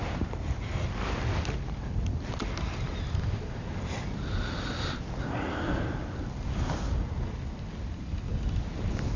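Low, steady rumble of wind outdoors on open water, with one sharp click about two and a half seconds in.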